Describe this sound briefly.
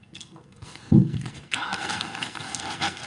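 Paper sandwich wrapper crinkling and rustling as it is handled and pulled open, in two long stretches with a pause between. A single thump comes just before the crinkling starts.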